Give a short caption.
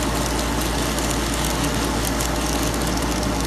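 N scale model freight train running on Kato Unitrack: a steady rolling noise from the cars' wheels on the track, over a constant low hum, with faint ticking.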